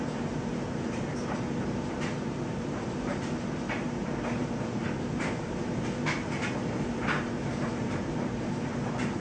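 A steady low mechanical hum, with faint, irregular ticks scattered over it.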